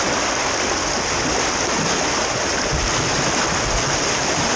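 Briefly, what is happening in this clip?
Whitewater creek rushing over rapids around an open canoe: a steady, even rush of water.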